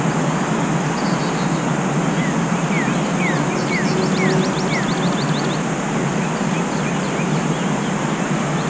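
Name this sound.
birds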